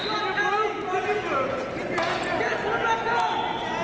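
Several voices calling out over one another in a large hall around a wrestling mat, with a sharp knock about two seconds in.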